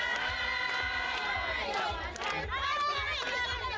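A crowd of women cheering and singing out in high voices, many voices at once and loud throughout.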